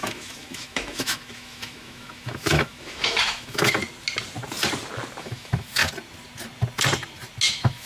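Chef's knife knocking against a plastic cutting board in irregular strokes, roughly one a second, with softer scraping and shuffling of garlic cloves and chillies on the board between them.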